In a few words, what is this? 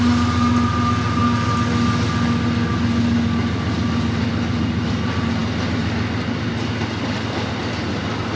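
diesel locomotive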